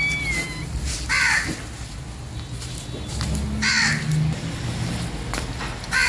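Crow cawing three times, about two and a half seconds apart, each caw harsh and falling in pitch.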